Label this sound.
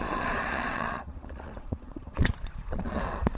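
water splashing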